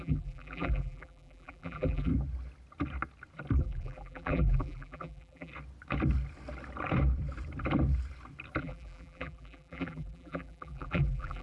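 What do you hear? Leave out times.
Choppy water slapping against a kayak's hull in irregular splashes and knocks, over a steady low rumble of wind on the camera's microphone.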